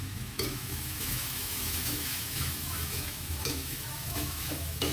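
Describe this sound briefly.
Fried rice sizzling in a steel frying pan while a metal spatula stirs and scrapes it, with scattered sharp clinks of the spatula against the pan.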